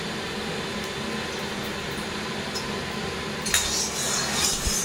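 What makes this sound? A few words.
ladle and wok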